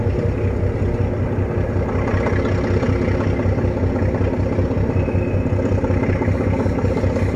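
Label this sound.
locomotive engine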